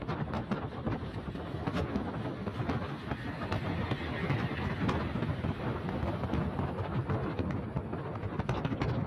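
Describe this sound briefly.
Steady road and wind noise heard from inside a moving vehicle, with wind buffeting the microphone in a crackle of pops.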